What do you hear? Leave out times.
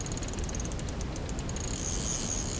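Fishing reel's drag ratchet clicking as a hooked fish is played on a bent rod.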